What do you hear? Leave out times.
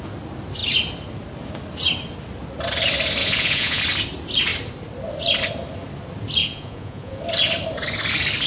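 Sparrows chirping.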